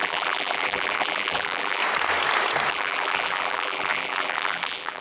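Audience applauding, a steady round of many hands clapping that dies away near the end.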